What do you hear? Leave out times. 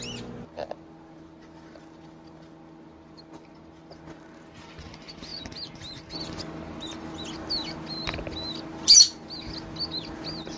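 Fuzzy rat pups squeaking over and over in short high-pitched distress squeaks while a corn snake seizes and constricts them, over a steady low hum.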